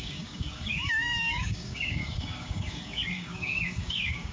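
Small birds chirping in short, repeated calls, a few a second, with one longer wavering call about a second in, over a low rumble.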